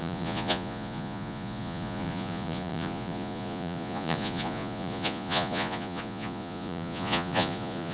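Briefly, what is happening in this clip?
JCB 3DX backhoe loader's diesel engine running steadily under digging load, with sharp metallic knocks and scrapes as the bucket bites into stony ground.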